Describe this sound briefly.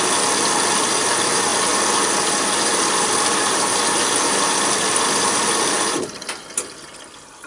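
Hoover Optima OPH714D washing machine filling with water through its inlet valve.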